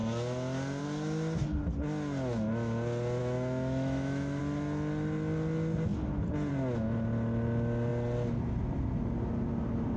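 BMW E46 with aftermarket headers and a full stainless-steel exhaust pulling through the gears, heard from inside the cabin: the engine note climbs, drops at an upshift about one and a half seconds in, climbs again and drops at a second upshift about six seconds in, then holds steady. A brief, rougher burst of noise comes near the end.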